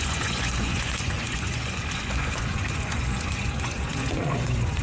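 Onion slices scraped with a wooden spatula off a plastic cutting board into a pan of oil on a portable gas stove, with a sharp click about a second in, over a steady hiss and low rumble.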